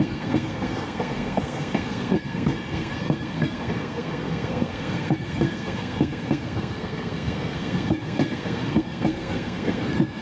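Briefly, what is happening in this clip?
InterCity 225 Mark 4 coaches rolling past as the train pulls out of the station: a steady rumble with repeated sharp click-clacks of wheels over rail joints, and a faint high whine.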